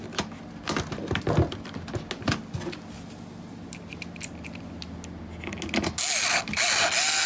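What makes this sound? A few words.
cordless screwdriver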